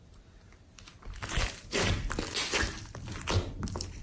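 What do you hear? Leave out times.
Hands squeezing, stretching and poking glossy slime, making irregular sticky pops and clicks in uneven bursts with short pauses between.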